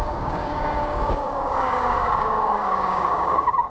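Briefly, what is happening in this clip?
Juiced HyperScrambler electric bike ridden at about 32 mph: heavy wind rush on the microphone with a steady whine from the motor and tyres.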